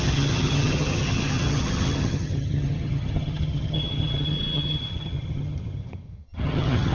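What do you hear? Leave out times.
Steady low rumble of a motorcycle riding in city traffic: engine, road and wind noise on the bike-mounted microphone.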